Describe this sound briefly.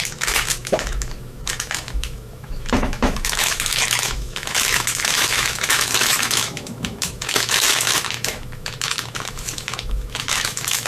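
Plastic candy and snack wrappers crinkling as they are handled and turned over, in irregular crackling bursts with sharp clicks.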